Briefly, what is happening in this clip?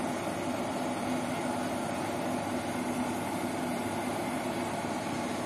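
Changfa combine harvester's diesel engine and threshing machinery running steadily while the unloading auger discharges rice grain, a constant dense mechanical drone.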